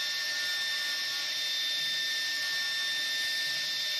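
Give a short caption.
Two spindles of a CNC router running at high speed and cutting, engraving a grooved fretwork border into a wooden board: a loud, steady high-pitched whine over the hiss of the bits in the wood.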